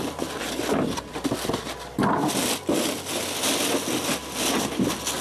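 Plastic bag crinkling and rustling as a PC cabinet wrapped in it is handled and pulled out of its packing, in irregular crackly bursts.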